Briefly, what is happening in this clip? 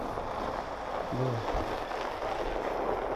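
Wind buffeting the microphone.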